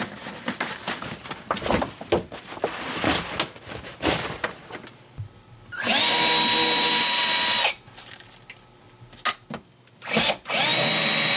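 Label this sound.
cordless drill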